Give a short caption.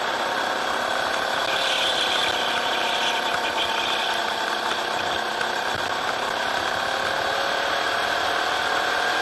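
Rental go-kart engine heard from the driver's seat at speed, its pitch rising and falling as the kart accelerates on straights and slows for corners.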